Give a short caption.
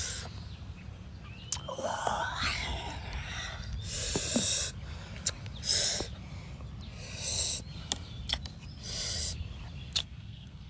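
Eating sounds from a man eating green papaya salad with shrimp.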